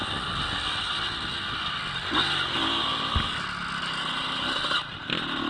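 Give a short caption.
Dirt bike engine revving and pulling while riding, heard from a helmet camera with heavy wind noise and rattling. The engine note rises and falls.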